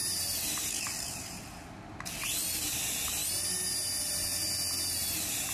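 Toy RC helicopter's coaxial rotors and small electric motors whining at high pitch. The rotors wind down over the first two seconds, spin up again a little past two seconds in, run steadily, then slow near the end.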